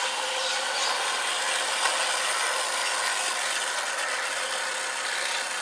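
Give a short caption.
Steady whir of a 1:24 scale model tram running along its garden track: the small electric motor and gearing humming as the wheels roll on the rails.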